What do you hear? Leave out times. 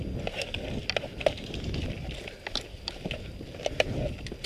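Footsteps through dry grass and brush.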